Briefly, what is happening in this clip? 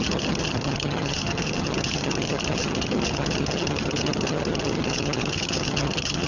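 Wind rushing over the camera microphone during a fast road-bike descent, mixed with the hum of the bike's tyres on rough, patched tarmac. The noise is loud and steady.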